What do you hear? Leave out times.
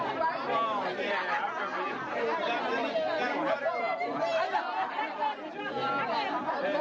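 Overlapping chatter of many people talking at once, with no break, as guests greet one another.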